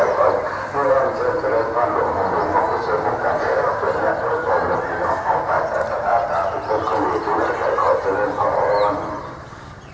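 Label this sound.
voices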